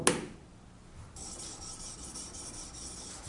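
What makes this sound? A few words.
sharpening stone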